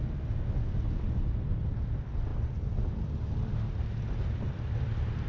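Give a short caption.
Motorcycle engine running steadily while being ridden, with wind noise on the microphone.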